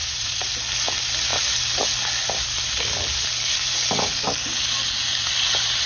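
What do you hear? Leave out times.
Pork belly sizzling steadily on a hot stone griddle over charcoal, with scattered short clicks and scrapes of metal tongs turning the pieces on the stone.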